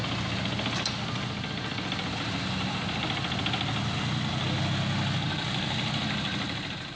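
Harimau medium tank's engine running as the tank drives slowly across dirt. It swells a little midway and fades away near the end.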